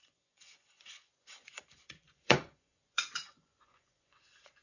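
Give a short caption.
Handheld craft paper punch snapping shut through patterned paper scraps several times, with paper rustling and crinkling between the punches.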